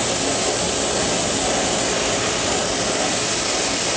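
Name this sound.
machine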